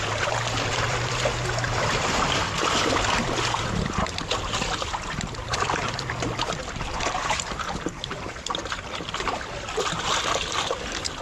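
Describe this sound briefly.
Sea water washing and trickling among the rocks of a breakwater, a steady wash, with a low hum underneath that moves up and down in pitch in steps.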